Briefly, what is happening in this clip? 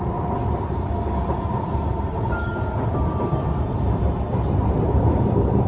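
Inside a Kawasaki C151 metro train car running along the track: a steady rumble of wheels on rail, with faint thin steady tones above it.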